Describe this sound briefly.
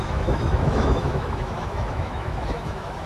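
Steady low rumble of engine and road noise heard from inside a moving passenger vehicle.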